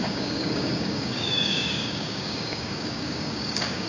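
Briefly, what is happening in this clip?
Woodland sounds: a steady high insect drone.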